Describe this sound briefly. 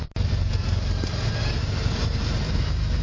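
Vehicle driving slowly over a rough dirt and gravel track: steady low engine and road noise with rattles and knocks from the bumpy surface.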